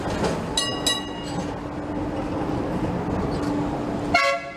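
Hong Kong double-decker tram's bell struck twice in quick succession about a second in, the familiar "ding ding", over a steady hum and street noise as the tram passes. A brief horn-like ringing tone sounds near the end.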